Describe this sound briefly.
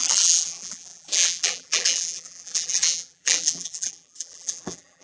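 Scattered clinks and knocks of hand tools working on metal.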